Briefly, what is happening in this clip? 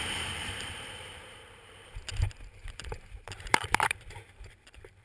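Wind rushing over a helmet-mounted GoPro as a skydiver descends under an open parachute canopy, dying away as the canopy slows for landing.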